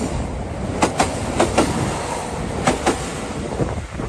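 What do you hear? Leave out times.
KiHa 183 series diesel multiple unit arriving and rolling past close by, with a low rumble from the train under load.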